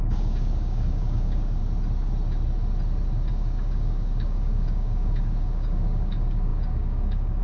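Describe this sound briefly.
Tanker truck's diesel engine idling steadily, a low rumble.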